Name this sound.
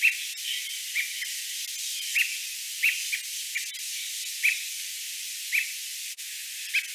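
robin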